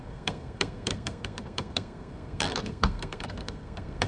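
A small flathead screwdriver and the sun visor arm clicking against the plastic bezel of a C5 Corvette's sun visor mount as the arm is levered round to free it. It is a series of light, irregular clicks, with a brief scraping rustle a little past halfway.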